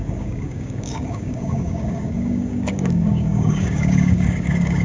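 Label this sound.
engine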